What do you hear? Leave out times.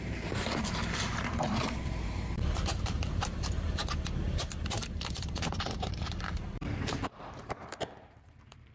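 Food and plastic objects being crushed under a slowly rolling car tyre.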